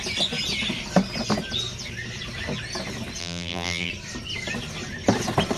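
Many caged songbirds chirping and twittering at once in short, high, overlapping calls, with a few sharp clicks.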